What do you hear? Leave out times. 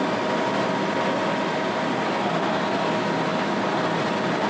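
DMG Mori CTX 310 ecoline CNC lathe turning a small aluminium-looking rim, the spindle running and the tool cutting under flood coolant spray. It makes a steady whirring hum with a constant tone, with a couple of brief knocks.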